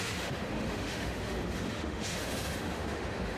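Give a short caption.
Freight train tank cars rolling past close by, a steady rumble of wheels with repeated clacks as the trucks cross rail joints.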